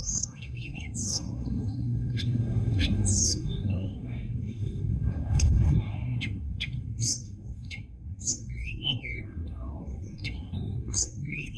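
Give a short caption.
Blue flycatcher (tledekan) singing.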